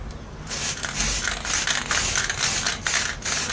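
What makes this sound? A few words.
spray paint can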